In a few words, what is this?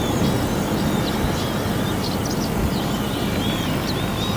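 songbird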